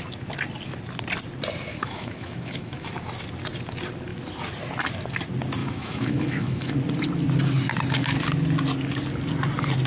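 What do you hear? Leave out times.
Dough being kneaded by hand in a large aluminium pot, soft squishing and pressing with scattered small clicks, alongside a child biting and chewing an apple.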